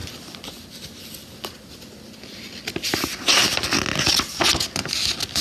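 Pages of a picture book being turned and handled: faint clicks at first, then paper rustling with sharp little knocks, loudest from about three seconds in.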